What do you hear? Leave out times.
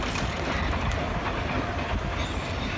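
KTT intercity through train rolling past at a distance: a steady rumble with wheels clicking over the rail joints.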